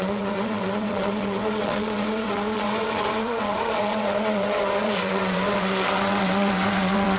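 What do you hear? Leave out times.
Diesel 4x4 pulling truck under full power, dragging a pulling sled.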